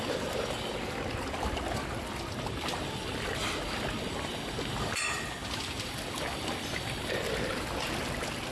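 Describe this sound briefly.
Water splashing and churning as a swarm of black ear catfish feeds at the surface. Three brief louder sounds stand out.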